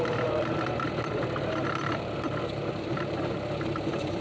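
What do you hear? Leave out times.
Allis-Chalmers B tractor's four-cylinder engine running steadily while the tractor drives slowly, heard close up from underneath it, with rattling and clicking from the chassis.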